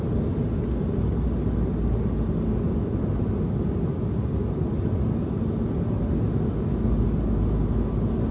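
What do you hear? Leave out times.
Steady cabin noise inside an Embraer E170 jet in flight, heard from a seat over the wing: the even drone of its wing-mounted GE CF34 turbofans mixed with rushing airflow, with a faint low hum that comes and goes.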